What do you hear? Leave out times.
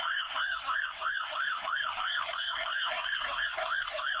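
Fire engine siren sounding a fast, continuous up-and-down warble as the aerial platform truck approaches on an emergency run.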